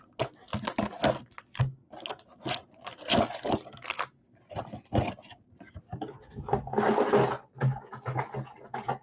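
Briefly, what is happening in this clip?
Hands tearing the plastic wrap off a cardboard trading-card box, opening the box and pulling out the foil card packs: irregular rustling, crinkling and tearing with light knocks of cardboard.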